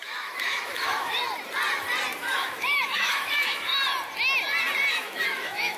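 A crowd of spectators, many of them children, shouting and cheering swimmers on during a race. Many high voices overlap in short rising-and-falling shouts without a break.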